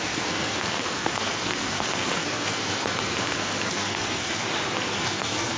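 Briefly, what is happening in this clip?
Steady rain falling on wet ground and a muddy puddle: an even hiss with many heavier drops ticking at irregular intervals.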